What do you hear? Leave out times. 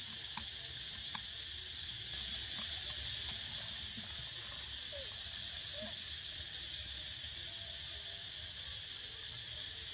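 Steady, high-pitched hiss of an insect chorus, unbroken throughout.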